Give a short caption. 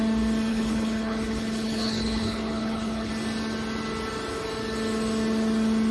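Hydraulic scrap metal baler's power unit running.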